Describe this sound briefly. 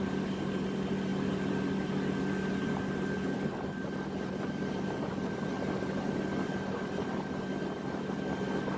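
Motorboat engine running steadily at speed, with the wake's water churning and rushing.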